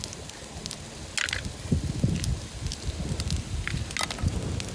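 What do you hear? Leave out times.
A cooking fire crackling.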